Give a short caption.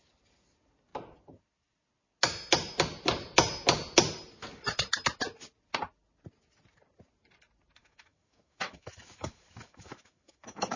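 Tools and metal parts clinking, clattering and knocking as they are handled on a workbench.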